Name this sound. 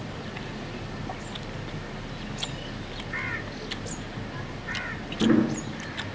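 crow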